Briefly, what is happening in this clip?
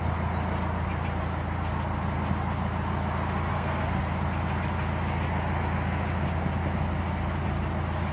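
Narrowboat's diesel engine running steadily at low revs, a constant low hum.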